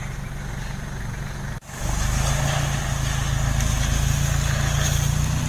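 Vehicle engine running steadily at low revs, a low drone, starting suddenly about one and a half seconds in after a fainter low hum. It is the ute's engine as it takes up a tow strap on an engineless vehicle.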